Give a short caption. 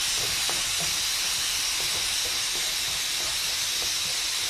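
Pressure cooker whistling: a loud, steady hiss of steam escaping past its weight, the one whistle that signals the green gram inside is cooked and the gas can go off. Faint spatula scrapes in a frying pan underneath.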